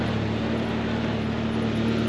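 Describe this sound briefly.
Side-by-side UTV engine running as it drives a gravel mountain trail, its note rising and falling with the throttle, with tyre and wind noise. The sound changes abruptly a few times.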